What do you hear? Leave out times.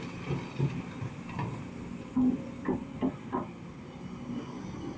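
Rock from a Kobelco 210 excavator's bucket knocking into a dump truck's bed.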